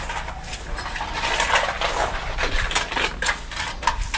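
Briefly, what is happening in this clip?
Broom sweeping manure across a barn floor in irregular scraping strokes.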